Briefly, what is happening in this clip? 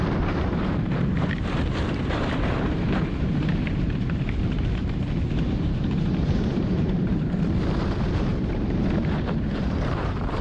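Wooden luge sled running down a packed-snow toboggan track: a steady rumble and scrape of the runners over snow and ice, mixed with wind buffeting the microphone.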